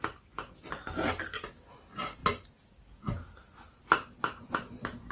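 Kitchen knife cutting through a baked apple sponge pie, its blade crackling and scraping through the top crust in an irregular string of short clicks, two or three a second.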